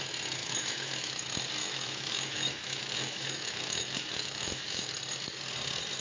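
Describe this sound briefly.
Handheld electric power tool running continuously against a laterite brick wall, working a channel for electrical conduit.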